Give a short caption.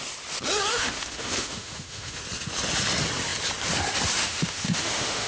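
Rustling and handling noises of someone moving about in a sleeping bag.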